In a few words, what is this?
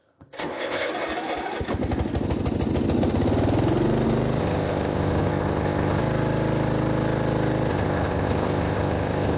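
riding mower engine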